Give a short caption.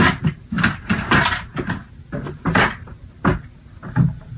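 Irregular knocks, clicks and rustling of objects being handled and moved about at close range, about a dozen separate sounds.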